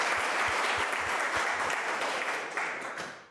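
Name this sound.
applause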